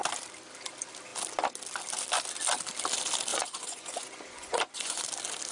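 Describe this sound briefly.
Plastic bags rustling and crinkling as a fruitcake loaf is wrapped and bagged, with scattered sharp crackles and clicks of the film being handled.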